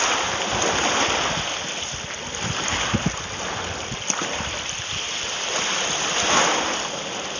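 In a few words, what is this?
waves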